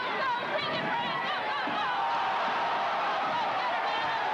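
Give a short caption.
Gymnasium crowd at a high school basketball game, many spectators shouting and cheering over one another without a break.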